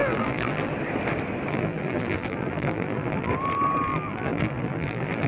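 Onboard a Schwarzkopf Double Looping steel roller coaster at speed: wind rushing over the microphone and the train rattling along the track. A rider gives a short shout at the start and a higher, held scream a little past the middle.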